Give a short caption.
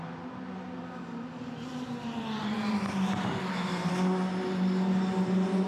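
Mitjet 2.0 race cars' Renault 2.0-litre four-cylinder engines at racing speed. The engine note rises and falls again and again as the cars accelerate, shift gears and brake through the corners.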